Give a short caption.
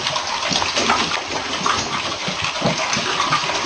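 A pack of dogs eating from metal bowls together: a dense, busy mix of wet lapping, chewing and small clinks and scrapes of the bowls.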